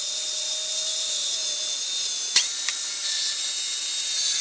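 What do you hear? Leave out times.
Handheld electric belt sander running with a steady high whine while a rough-cut wooden leg is pressed against the belt to flatten its uneven edges.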